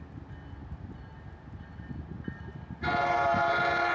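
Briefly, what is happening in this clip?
Tri-Rail commuter train approaching and passing, its horn sounding four blasts, long, long, short, long, the standard grade-crossing signal.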